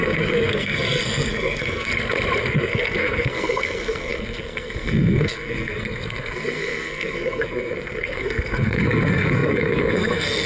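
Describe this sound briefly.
Scuba regulator exhaust bubbles heard underwater.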